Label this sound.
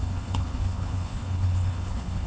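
mouse clicks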